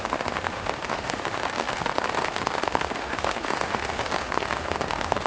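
Rain patter: a dense, even crackle of drops.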